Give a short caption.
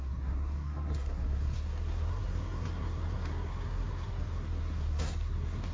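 LKT 81 Turbo skidder's diesel engine running hard while its winch drags a bundle of logs in on the cable, with scattered knocks and scrapes.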